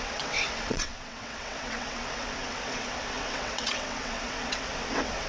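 A spoon clinking and scraping against a bowl of noodles a few times. The loudest clink comes about half a second in and rings briefly; smaller clicks follow near the end.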